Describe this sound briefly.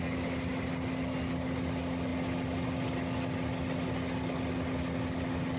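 MrCool Universal 4-ton inverter heat pump outdoor unit running in heating mode in sub-zero cold: steady fan noise with a low compressor hum.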